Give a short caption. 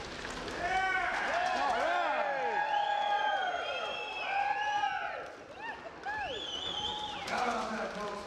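A pedal bicycle circling the vertical wooden boards of a wall-of-death drome, its tyres making a steady rumble with scattered knocks from the planks.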